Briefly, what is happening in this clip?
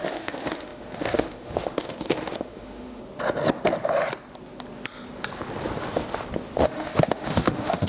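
Cardboard shipping box being cut and pried open by hand: a knife blade scraping and slicing through packing tape, with the cardboard scraping, crackling and clicking as the flaps are worked loose.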